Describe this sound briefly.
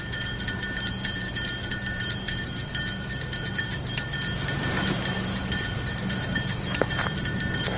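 Altar bells (Sanctus bells), a cluster of small bells shaken continuously in a rapid, steady jingling ring, marking the elevation of the chalice at the consecration.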